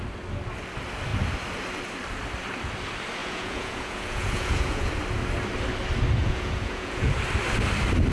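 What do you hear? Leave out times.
Wind buffeting the microphone in heavy, uneven gusts over the wash of a choppy sea.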